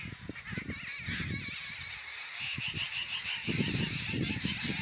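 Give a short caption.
A chorus of many birds chirping and chattering at once, a dense, unbroken twittering.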